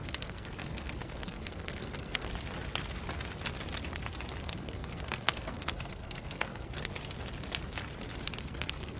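Steady rumbling noise scattered with many small crackles and pops.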